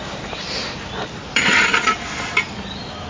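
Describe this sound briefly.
Metal spatula scraping against an earthenware pan under a cooking roti.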